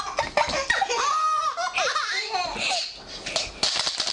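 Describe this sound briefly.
A baby laughing in repeated high-pitched bursts.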